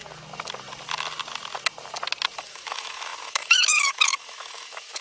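Small clicks and taps of a screwdriver working screws out of an electric fan's motor housing, with one brief high-pitched squeak a little under four seconds in.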